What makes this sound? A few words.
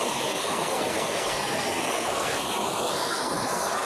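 bench grinder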